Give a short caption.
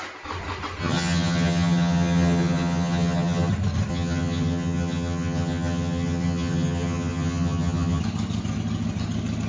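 2014 Harley-Davidson Sportster Iron 883's air-cooled 883 cc V-twin being started.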